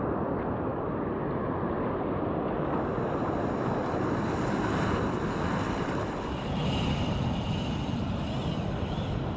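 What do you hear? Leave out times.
Ocean surf breaking and washing around the angler, with wind buffeting the microphone.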